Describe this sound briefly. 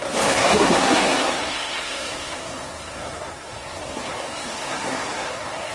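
Small Baltic Sea waves washing and lapping around shoreline boulders.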